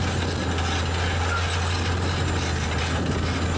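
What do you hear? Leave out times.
Large Caterpillar crawler bulldozer's diesel engine running steadily as the machine pushes broken rock with its blade: a deep, even engine drone under a noisy rumble.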